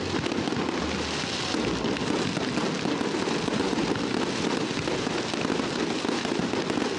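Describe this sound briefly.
Aerial firework shells bursting in a continuous barrage: a steady stream of bangs and crackle with no pause.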